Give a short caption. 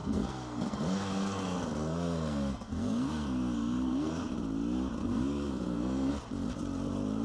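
Beta 300 RR two-stroke enduro motorcycle engine revved in short throttle blips.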